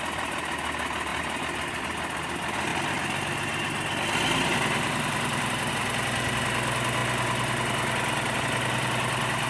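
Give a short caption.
2001 Peterbilt 378 semi tractor's diesel engine running steadily as the truck drives slowly around a lot.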